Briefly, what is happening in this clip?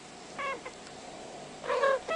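Domestic cats trading short meows and chirping calls back and forth. There are many brief calls that bend up and down in pitch, often in quick pairs, with short gaps between.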